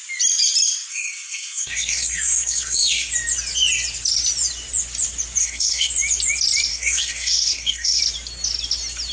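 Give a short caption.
Many small songbirds chirping and calling together in a dense, overlapping chorus of quick high notes.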